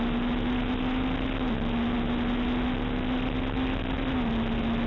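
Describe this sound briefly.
Engine of a Berta VW historic Formula 3 car at near-steady high revs, heard from on board the car. Its pitch steps down slightly a few times early on.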